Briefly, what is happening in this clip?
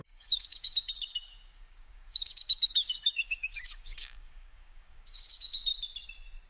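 Rock pigeon cooing.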